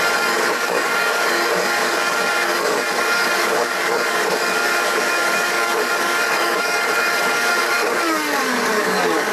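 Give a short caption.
Blendtec high-powered blender running at full speed, grinding dried coconut pulp into a fine flour.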